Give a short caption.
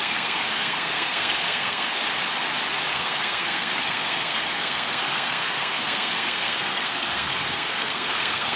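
A shallow, stony stream flowing: a steady, even rush of water over stones and sand.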